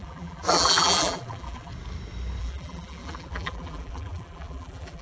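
Glass pot lid clattering briefly on a stainless steel pot about a second in, then a few faint clicks as a portable gas camp stove's control knob is turned to off.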